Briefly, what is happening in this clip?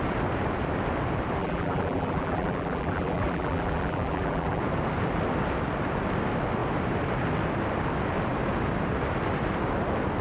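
Steady, loud rush of airflow over the microphone of a camera mounted on the outside of a small propeller airplane in flight, descending on approach to land.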